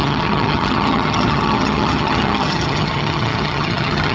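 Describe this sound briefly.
Fiat 480 tractor's diesel engine running steadily at low revs as the tractor pulls its trailer slowly across the field.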